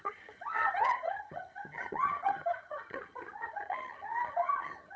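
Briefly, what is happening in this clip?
Young women laughing in long, continuous fits of giggles, with quick peals that rise and fall in pitch one after another.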